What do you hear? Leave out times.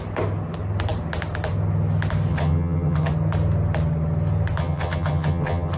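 Long fingernails tapping and clicking on a tablet's touchscreen, many quick irregular taps, over a steady low hum.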